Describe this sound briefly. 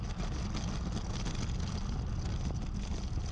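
Wind buffeting a helmet or handlebar action-camera microphone at cycling speed, a steady deep rumble, over the hiss and crunch of bicycle tyres rolling on a sandy dirt track.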